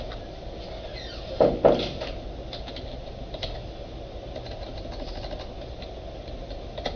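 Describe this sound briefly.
Computer keyboard typing in scattered, irregular keystrokes.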